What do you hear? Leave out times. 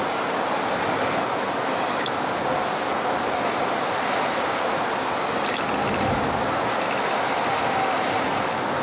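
A person blowing steadily and softly into a tinder bundle around a smouldering friction-fire coal, coaxing the ember toward flame.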